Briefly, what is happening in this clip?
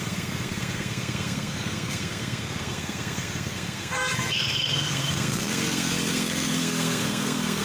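City street traffic.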